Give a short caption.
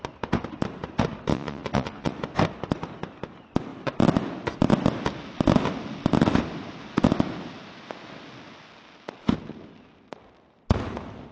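Aerial firework shells bursting in a display.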